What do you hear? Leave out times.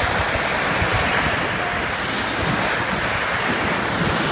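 Small waves breaking and washing up on a sandy beach.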